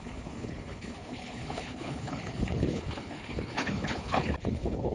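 Tata Hitachi backhoe loader's diesel engine running under load as the backhoe arm pushes and levels soil, with scattered short knocks.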